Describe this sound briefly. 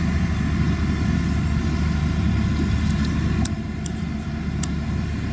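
Claas tractor's diesel engine running steadily under load while it pulls a Claas Liner 3600 rotary rake through cut grass.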